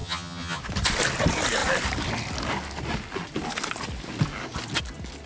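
A hooked bass splashing at the surface as it is brought to the boat, loudest from about a second to two and a half seconds in, with scattered clicks and knocks of tackle handling.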